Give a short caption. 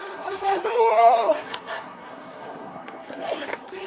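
Baseball players and spectators shouting and calling out on an open field. A quieter stretch of distant murmur comes first.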